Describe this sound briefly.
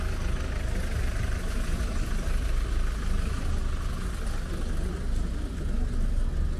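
City street traffic.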